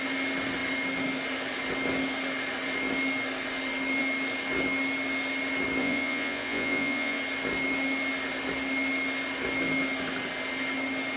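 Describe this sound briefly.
Electric mixer switched on.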